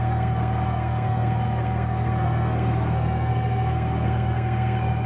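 Boat engine running steadily under way: a loud, even low drone with a thin, steady whine above it.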